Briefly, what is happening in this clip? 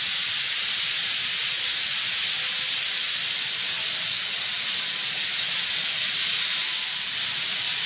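A vast flock of bramblings flying overhead in their thousands: their calls and wingbeats blend into one steady, high hiss.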